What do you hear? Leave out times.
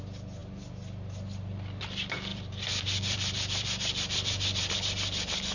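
Hand sanding of a metal part with sandpaper on a block.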